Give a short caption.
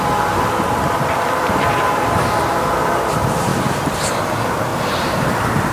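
A diesel locomotive's multi-chime air horn, from an approaching Norfolk Southern EMD SD40-2, blowing for a road crossing.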